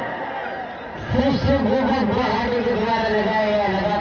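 A man's commentary speech; the voice is softer in the first second and picks up again about a second in.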